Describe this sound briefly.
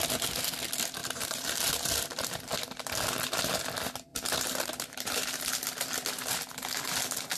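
Plastic packaging crinkling and rustling in the hands, with bags of diamond-painting keychain parts being handled and opened.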